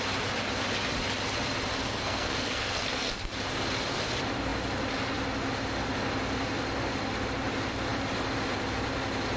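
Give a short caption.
A 525-horsepower wood chipper running steadily under load as it chews through logs, its engine drone mixed with the constant rush of chips blown out of the discharge.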